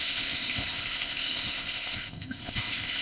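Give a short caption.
Water running from a Belanger pull-down kitchen faucet into a stainless steel sink as a steady splashing hiss.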